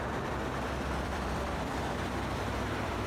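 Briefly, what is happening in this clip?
Steady city street ambience: a low, even rumble of traffic with no single sound standing out.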